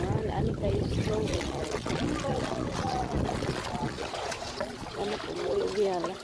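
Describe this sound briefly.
Wind buffeting the microphone over small sea waves lapping and splashing against granite shoreline rocks.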